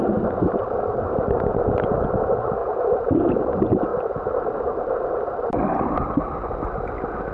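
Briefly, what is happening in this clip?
Muffled underwater noise picked up by a camera submerged in a lake: a steady hum with scattered short, low thumps, changing in character a few times.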